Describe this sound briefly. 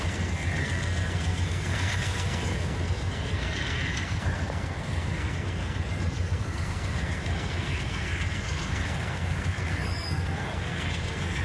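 Norfolk Southern covered hopper cars rolling past: a steady low rumble of steel wheels on rail.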